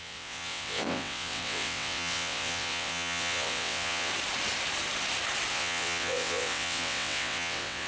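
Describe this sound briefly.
Stage pyrotechnics going off inside a prop machine.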